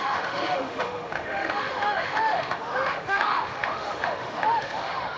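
Several voices shouting and cheering over one another outdoors, the excited calls of a goal celebration.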